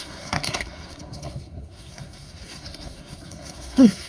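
Light handling noise from a small cardboard gel-polish box being opened and set down, with sharp clicks about half a second in and near the end. About three and a half seconds in there is a brief falling vocal sound, like a short 'hmm'.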